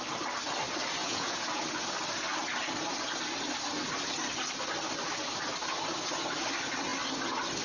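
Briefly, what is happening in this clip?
CNC plasma torch cutting 16 gauge hot-rolled steel with a 45 amp tip: a steady, loud hiss of the arc and air.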